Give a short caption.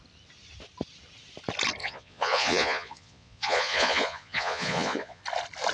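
Bare feet wading through shallow pond water, splashing and sloshing with each step.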